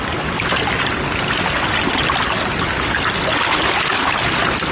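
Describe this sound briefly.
Steady rush of river water flowing and lapping along a rocky bank.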